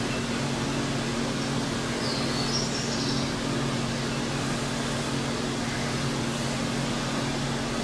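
Steady low mechanical hum over an even background hiss, with a few faint high chirps about two seconds in.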